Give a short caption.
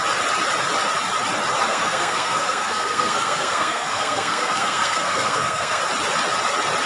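River rapids rushing over rocks: a steady, even noise, with a steady high thin tone running through it.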